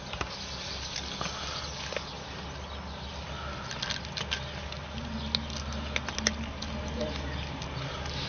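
Cats chewing dry kibble from a plate: scattered sharp crunches and clicks over a low steady hum.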